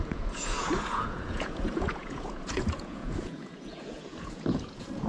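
Water splashing and lapping around a kayak, with a short splash about a second in and a few light knocks against the hull.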